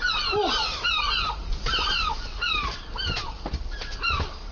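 Many birds chirping in short, quick, overlapping notes several times a second, with one lower call just over half a second in and a few light knocks.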